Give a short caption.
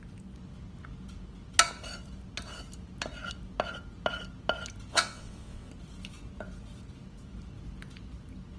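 Wooden spatula scraping thick white sauce out of a saucepan onto pasta in a glass baking dish.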